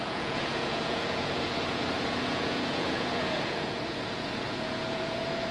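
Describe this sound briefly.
Ikarus 280 articulated bus's Rába D10 diesel engine and drivetrain running under way, heard from inside the bus as a loud, steady drone.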